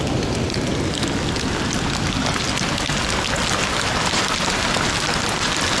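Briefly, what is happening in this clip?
Rain falling on the hillside.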